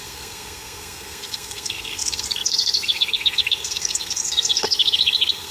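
A songbird singing two quick trilled phrases of rapidly repeated high notes, each about a second long, over a faint steady outdoor hiss, with a brief click during the second phrase.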